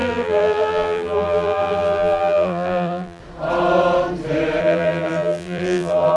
clervaux, procession walk
Outside on the town streets. A choir walking by at the Mother Gods Procession day.
Clervaux, Prozessionsweg
Draußen auf der Straße. Ein Chor geht vorbei am Tag der Muttergottesprozession. Aufgenommen von Pierre Obertin im Mai 2011.
Clervaux, procession
En extérieur, dans les rues de la ville. Une chorale marchant le jour de la procession de la Vierge. Enregistré par Pierre Obertin en mai 2011
Project - Klangraum Our - topographic field recordings, sound objects and social ambiences